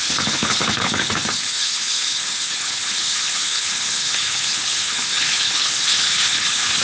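Wagyu sirloin steak searing in smoking-hot oil in a frying pan: a steady, loud sizzle, with a quick run of crackling pops in the first second and a half. The oil is at smoking point for a hard sear that builds the crust.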